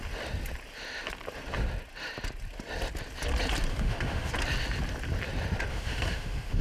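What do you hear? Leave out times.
Mountain bike descending rocky dirt singletrack: tyres rolling over dirt and loose rock, with frequent sharp knocks and rattles as the bike hits rocks and drops.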